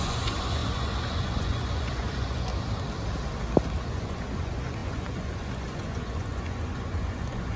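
Steady rain falling, a continuous hiss with a low rumble underneath, and one sharp tap about three and a half seconds in.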